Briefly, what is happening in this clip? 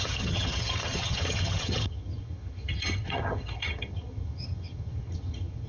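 Chicken breasts frying in sauce in a frying pan, a faint steady sizzle.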